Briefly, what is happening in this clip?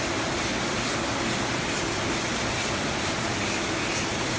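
Loud, steady machinery din of a running Linco poultry processing line, with its overhead shackle conveyors and processing machines. The noise is an even hiss with a steady hum underneath and faint rapid ticking, unchanging throughout.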